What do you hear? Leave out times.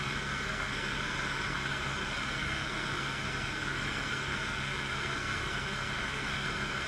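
Helicopter cabin noise in steady cruise flight, heard from inside the cockpit: the engine and rotor make a constant hum with several steady tones over an even hiss.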